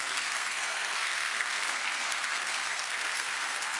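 Theatre audience applauding, a steady dense clapping.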